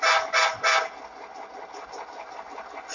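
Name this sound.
model locomotive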